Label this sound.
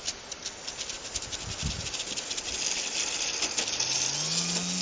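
RC plane motor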